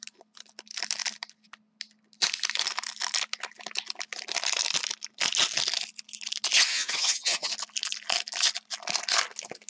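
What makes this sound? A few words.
card pack wrapper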